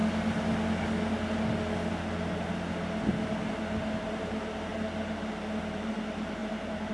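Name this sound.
rail grinder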